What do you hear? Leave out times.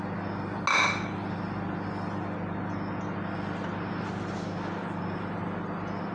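A handful of sharp clinks and taps as sweet corn kernels are tipped into a thin plastic cup on a tabletop.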